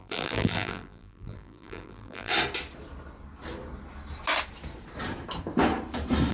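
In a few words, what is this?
drill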